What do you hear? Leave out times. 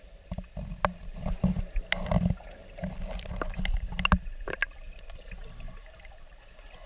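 Underwater sound picked up through a GoPro's waterproof housing: a muffled low rumble that swells and fades unevenly, with scattered sharp clicks and knocks of water moving against the housing.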